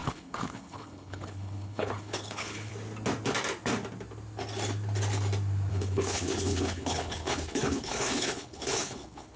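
Metal hand tools clattering and clinking, many sharp knocks in quick runs, as tools are gathered to pull the spark plugs. A steady low hum sits under the first half.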